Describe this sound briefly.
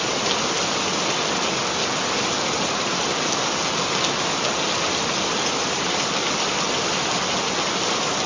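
Steady rain falling on wet paving, an even hiss with a fine patter of individual drops.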